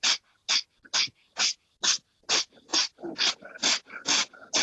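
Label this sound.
breathing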